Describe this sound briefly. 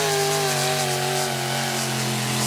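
Gas modified pull truck's V8 engine running at wide-open throttle as it hauls a weight-transfer sled.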